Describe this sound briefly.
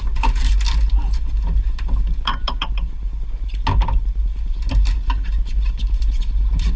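A steady low rumble with scattered knocks and clatter from a fisherman handling a fish and gear on the deck of a small open fiberglass skiff.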